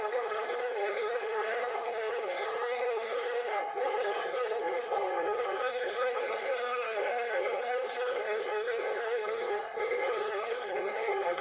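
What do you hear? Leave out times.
Steam locomotive whistle sounding a several-note chord in a series of long blasts.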